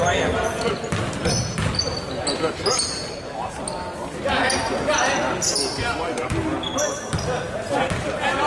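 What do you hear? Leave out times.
A basketball dribbled and bouncing on a gym's hardwood floor during play, mixed with players' and spectators' voices in the echoing hall.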